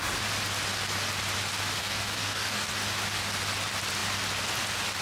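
Steady rain, an even patter of drops, with a faint low hum underneath.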